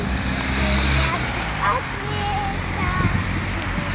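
A young child's voice making short, soft high-pitched vocal sounds with no clear words. A low rumble runs under the first second or so.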